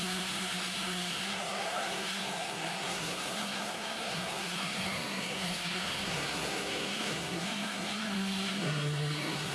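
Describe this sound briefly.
Electric jigsaw running and cutting a circular hole through a thick acacia (kikar) wood board, its motor hum steady with its pitch shifting slightly as the blade works round the curve.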